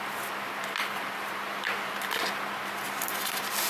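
Small objects being picked up and set down on a desk: three light clicks, then a soft crinkle of a plastic anti-static bag being handled near the end.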